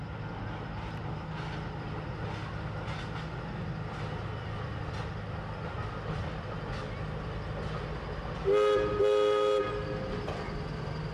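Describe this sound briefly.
A 1939 Davenport 25-ton side-rod diesel-mechanical locomotive, repowered with a Caterpillar 3406 diesel, runs steadily as it pulls a short passenger train across a steel bridge.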